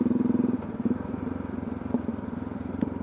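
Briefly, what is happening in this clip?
Motorcycle engine running at town speed, heard from the rider's seat. Its steady note swells and eases several times as the throttle is opened and closed.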